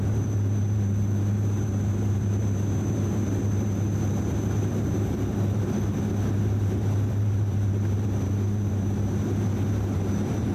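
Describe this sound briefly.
Cabin noise of a DHC8-400 (Dash 8 Q400) turboprop on final approach: the propellers' steady deep drone, with a thin high whine and a rush of airflow beneath it.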